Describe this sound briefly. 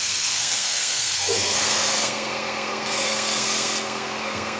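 Glue spray gun hissing in bursts as adhesive is sprayed onto upholstery foam.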